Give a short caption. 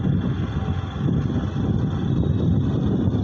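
Wind buffeting the phone's microphone on a moving scooter: a dense, fluttering rumble of riding noise.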